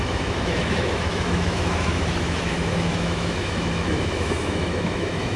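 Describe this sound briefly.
Amtrak passenger train's stainless-steel Amfleet coaches rolling past close by: a steady rumble of wheels on the rails with a low hum underneath.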